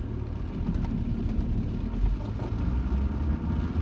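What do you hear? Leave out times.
Van driving in heavy rain.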